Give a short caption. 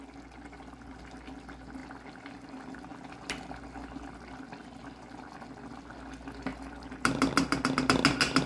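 Chicken simmering in liquid in a pan, a steady bubbling.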